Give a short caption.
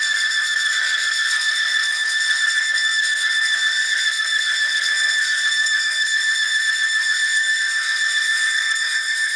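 Oil-film friction tester running under load.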